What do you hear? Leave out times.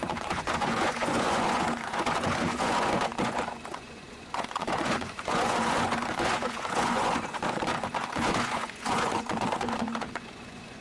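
Sugar cubes crunching and crackling under a slowly rolling car tyre.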